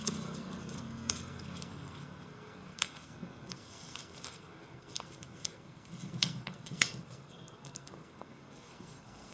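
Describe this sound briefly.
Sheets of paper rustling and crinkling as they are handled, folded and pressed down, with scattered sharp clicks and taps.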